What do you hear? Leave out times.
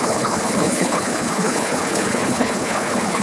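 Thermal spring water running steadily through a narrow channel cut in the travertine.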